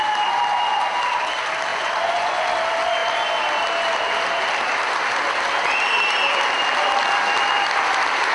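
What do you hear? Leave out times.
A large crowd applauding steadily, with cheering and high held shouts or whistles over the clapping.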